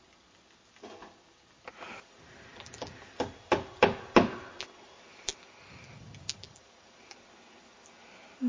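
Irregular knocks and taps of nails being driven into a wooden plank roof, with a quick run of four loud strikes about four seconds in.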